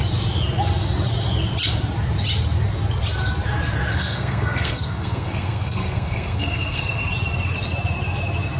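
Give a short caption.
Birds chirping.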